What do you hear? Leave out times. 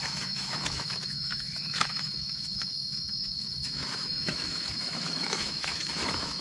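Insects droning in one steady high-pitched note.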